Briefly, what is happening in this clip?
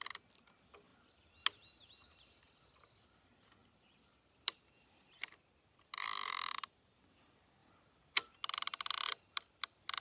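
A songbird singing a few short rising phrases, with sharp clicks and several short bursts of scraping noise from a spinning rod and reel being handled. The noise bursts are the loudest sounds.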